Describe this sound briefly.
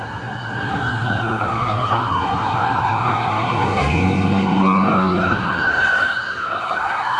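Fire engine siren wailing, its pitch sweeping up and falling away again and again.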